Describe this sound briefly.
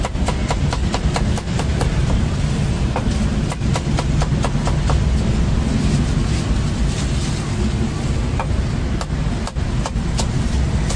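Cleaver chopping cooked offal and cucumber on a thick wooden chopping block.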